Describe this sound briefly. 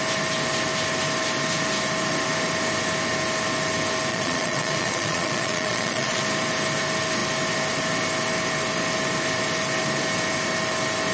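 A machine running steadily and without change, a constant hum of rushing noise with a few steady whining tones held throughout.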